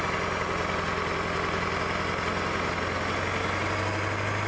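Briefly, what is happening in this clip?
Ford F-250's Powerstroke V8 turbodiesel heard from under the truck: the engine pitch rises and falls as the truck pulls away lightly and slows, with a high whine falling in pitch.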